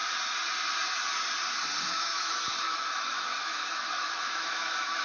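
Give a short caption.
Steady fan-like whooshing noise.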